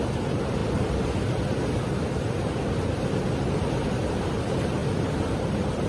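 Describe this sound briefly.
Fast, muddy floodwater rushing under a footbridge and churning against its pier: a steady, unbroken rushing noise.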